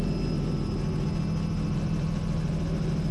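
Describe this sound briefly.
A Robinson R66 helicopter's Rolls-Royce RR300 turboshaft and rotors are heard from inside the cabin during takeoff and climb-out. A steady, loud low rotor drone runs under steady high turbine whine tones.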